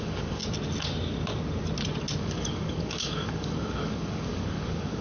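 A handful of small, sharp plastic clicks and taps as a ribbon-cable connector is worked loose and unplugged from a laptop motherboard, the loudest a little after three seconds in, over a low steady hum.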